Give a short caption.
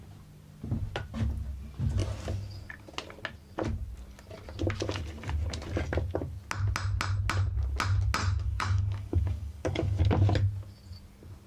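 Metal tools and chainsaw parts being handled, making repeated clicks and knocks.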